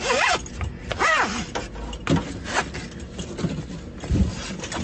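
Nylon harness webbing pulled through a tri-glide and the slots of a metal backplate: two squeaky rasps whose pitch sweeps up and down, about half a second and a second in, then several shorter scrapes and rustles as it is worked tight.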